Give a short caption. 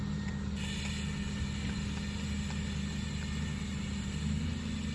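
Diesel engine of a Volvo crawler excavator running steadily at working revs.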